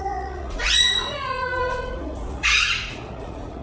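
Alexandrine parakeet calling: one long, drawn-out call starting about a second in, falling slightly in pitch, then a short harsh squawk near three seconds.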